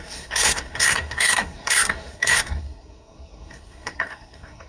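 Ratchet wrench with a 10 mm socket tightening the oil strainer cover plate nuts on a VW air-cooled flat-four: five quick bursts of ratchet clicking about half a second apart, then only faint ticks.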